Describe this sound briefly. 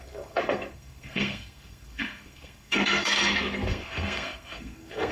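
Screwdriver and hands working on the pulley cover on top of a Euro Craft DP 201 drill press: scattered clicks and knocks.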